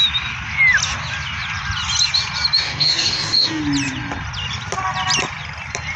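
Small birds chirping and whistling over and over, with a run of quick repeated whistles in the middle, above a steady low rumble.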